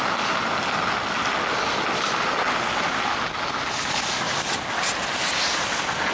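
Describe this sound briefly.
Steady outdoor noise of a sheriff's patrol SUV's engine running.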